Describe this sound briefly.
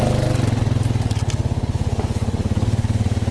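Honda Rancher 420 ATV's single-cylinder engine running steadily, working hard.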